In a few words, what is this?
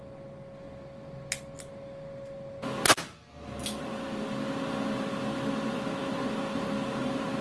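revolver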